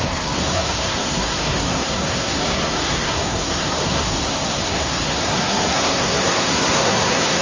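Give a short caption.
Waterfall: a loud, steady rush of falling water.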